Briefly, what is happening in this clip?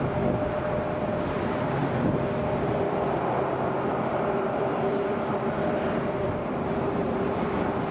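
A US Navy Boeing E-6B Mercury's four CFM56 (F108) turbofan engines at high power on departure: steady jet noise with a steady whine running through it.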